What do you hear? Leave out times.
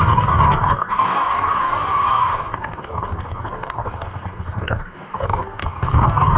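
Scuba diver breathing underwater through a regulator.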